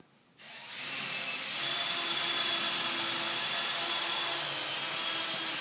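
A high-speed electric motor starts about half a second in, spins up over about a second and runs steadily with a high whine, then winds down at the end.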